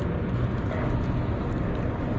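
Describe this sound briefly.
Steady low outdoor rumble with no single clear source, with a few faint clicks.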